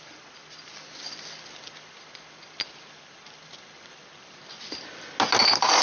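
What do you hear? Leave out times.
Hand tool scraping grooves into a fired-clay brick for a furnace heating coil.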